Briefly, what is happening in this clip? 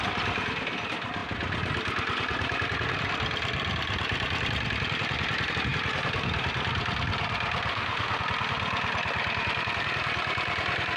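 Diesel engine of a two-wheel hand tractor running steadily under load as it ploughs through flooded paddy mud, with a rapid, even firing beat.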